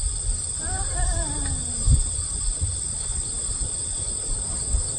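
Steady high-pitched insect chorus. A short falling call is heard about a second in, and a low thump about two seconds in.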